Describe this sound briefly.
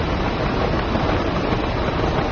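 Steady wind rush over the microphone of a camera riding on a Juiced Scorpion X e-bike moving at speed on a road, a low, even rushing noise.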